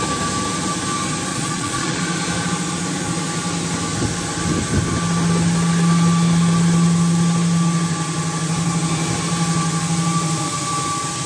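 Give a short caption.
Steady hiss of an oxy-fuel cutting torch's gas jet burning through steel plate, under a steady high tone and a low hum that comes and goes.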